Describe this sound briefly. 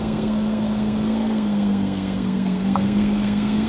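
SUV engine idling.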